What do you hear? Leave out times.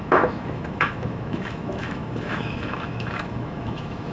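A wooden spoon stirring a cabbage and shrimp salad coated in creamy dressing in a bowl: soft wet squishing and scraping.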